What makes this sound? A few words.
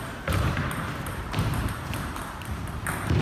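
table tennis ball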